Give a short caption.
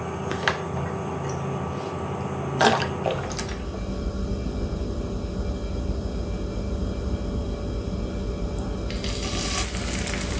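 Potato patties (aloo tikki) shallow-frying in hot oil in a nonstick pan.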